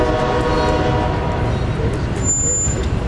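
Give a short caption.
Heavy machinery noise as a streetcar is rolled off a flatbed trailer onto rails.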